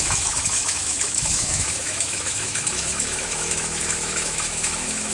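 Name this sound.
running water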